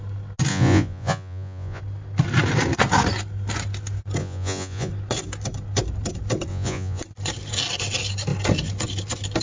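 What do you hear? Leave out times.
A metal-bladed scraper scraping thick frost off the inside wall of a freezer in rapid repeated strokes, with a few short pauses.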